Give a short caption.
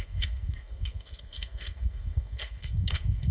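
Wind buffeting the microphone, an uneven low rumble, with a few faint sharp clicks scattered through it.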